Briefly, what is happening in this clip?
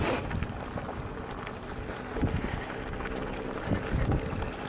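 Gravel bike being ridden over loose stones: a steady rush of wind and tyre noise with frequent sharp knocks and rattles as the bike jolts over rocks.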